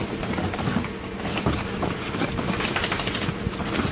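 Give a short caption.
Two small dogs play-wrestling on a padded dog bed: irregular scuffling and paw scrabbling on the fabric, with collar tags jingling now and then.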